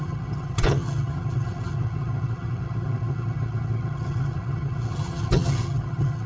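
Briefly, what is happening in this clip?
A few sharp knocks and taps as a plastic ruler and pencil are handled and set against paper on a wooden desk.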